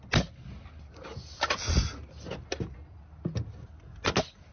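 Pneumatic coil nailer firing nails overhead through fiber-cement soffit panel, several sharp shots spread a second or more apart, one followed by a short hiss of air.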